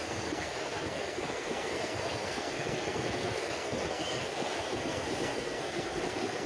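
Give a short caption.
Small sea waves washing onto a sandy shore, a steady rushing noise.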